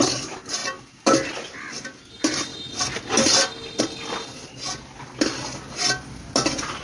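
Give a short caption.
A metal spatula scraping and clinking against a metal karahi as fried prawns are scooped out of the hot oil.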